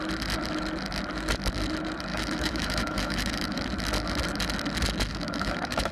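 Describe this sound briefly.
Loud, steady rush of wind and road noise on the microphone of a camera mounted on a moving bicycle.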